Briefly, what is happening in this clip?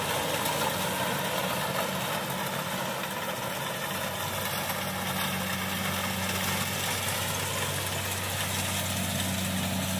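Kubota DC70 rice combine harvester running steadily as it cuts and threshes, its diesel engine humming under the clatter of the machinery. It grows louder as the machine approaches.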